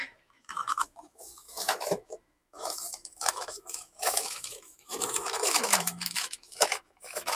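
Intermittent crinkling and rustling, as of small plastic parts bags being handled, with scattered small clicks: rummaging for a replacement fuse.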